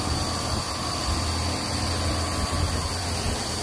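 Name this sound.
fogger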